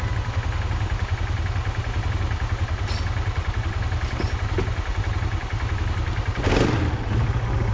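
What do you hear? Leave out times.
Arctic Cat ATV's engine idling with a steady low pulse.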